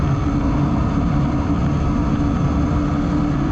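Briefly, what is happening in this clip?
Husqvarna dirt bike engine running under way, heard close up from the bike.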